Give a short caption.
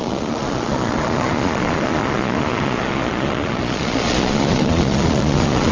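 Sea waves breaking and washing up a sandy beach: three long surges of surf that build and fade.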